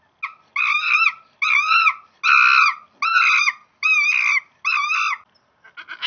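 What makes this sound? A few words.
rooster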